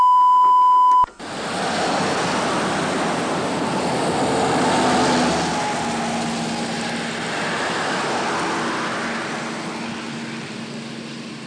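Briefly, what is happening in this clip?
A steady 1 kHz reference tone.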